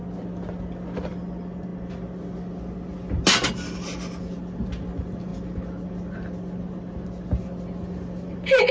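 Flour being stirred into batter with a silicone spatula in a bowl, faint scraping over a steady low hum. One sharp knock about three seconds in, and a brief louder sound near the end.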